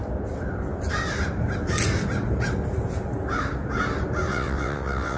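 A large flock of crows cawing, many calls overlapping and coming thick from about half a second in, over a steady low rumble.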